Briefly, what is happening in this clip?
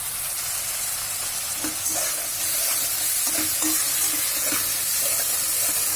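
Onion and tomato masala sizzling steadily in hot oil in a wok, stirred with a spatula that scrapes the pan now and then.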